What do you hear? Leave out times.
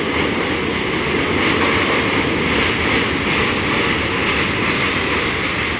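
R32 subway train pulling into an elevated station, its wheels running on the steel structure.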